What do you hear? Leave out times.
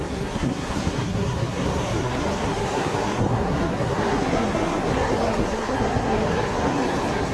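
Steady, loud rushing of wind and rain on the microphone over the running of a Mumbai suburban electric local train passing on the tracks below.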